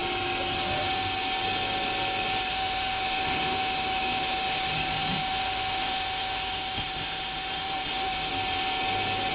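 Hercus PC200 CNC lathe running with its spindle turning a brass workpiece while a twist drill bores into the end of it. The sound is a steady whine under a strong hiss, with no break.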